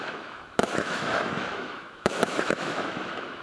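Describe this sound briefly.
Baron Burgh 100-shot firework battery (cake) firing in quick succession.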